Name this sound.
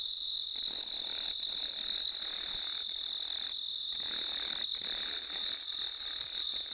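cricket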